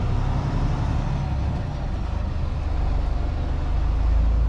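Semi-truck diesel engine running as the rig moves slowly, heard from inside the cab: a steady low rumble that grows louder near the end.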